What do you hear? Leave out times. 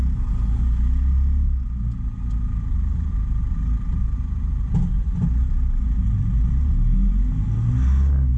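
Truck engine running on the road.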